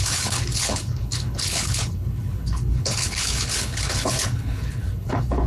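Rummaging: irregular bursts of rustling and crinkling, like packaging or a bag being handled and searched through to pull out a bottle of cell activator.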